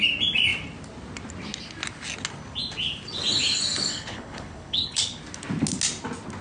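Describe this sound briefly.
Steamed crab claw being squeezed in a metal crab cracker.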